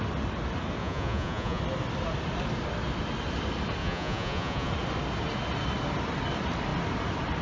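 Busy city street ambience: a steady rumble of road traffic with people talking nearby.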